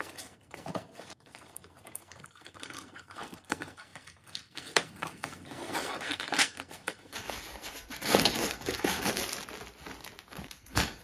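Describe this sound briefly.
Clear plastic vacuum storage bags full of clothes crinkling and rustling as they are handled, pressed flat and packed into a suitcase, in irregular bursts.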